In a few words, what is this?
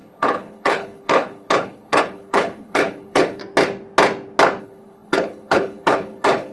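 hammer, welder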